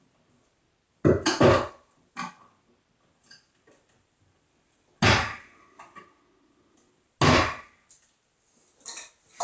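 Irregular sharp clicks and knocks of hand tools: wire strippers or pliers working the house wires at a plastic electrical switch box. A few of the knocks are loud.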